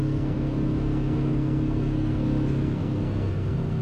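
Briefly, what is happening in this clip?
Kawasaki KRX 1000 side-by-side's parallel-twin engine running under way, its pitch rising and falling several times with the throttle.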